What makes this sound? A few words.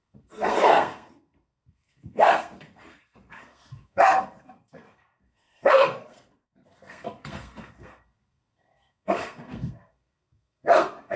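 dog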